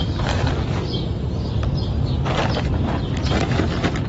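Small birds chirping over and over in the background. About halfway through, plastic bags of garden soil amendments crinkle as they are handled and poured.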